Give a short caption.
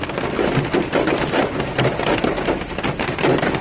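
Rain falling on a car's roof and windshield, heard from inside the car: a dense, uneven spatter of countless drop impacts.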